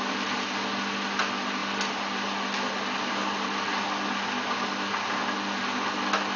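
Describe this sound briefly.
Samsung WF8804RPA front-loading washing machine turning its drum slowly while trying to balance an unbalanced load before the inter spin: a steady motor hum under an even hiss.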